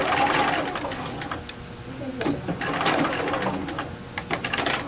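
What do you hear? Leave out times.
Bernina sewing machine stitching a quarter-inch seam.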